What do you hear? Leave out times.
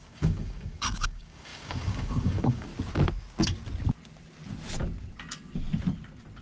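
Handling noises in a small fiberglass sailboat's cockpit: a line being pulled out and coiled, with irregular knocks, clunks and clicks against the hull and deck.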